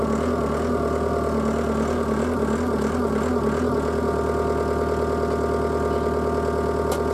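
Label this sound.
skid steer engine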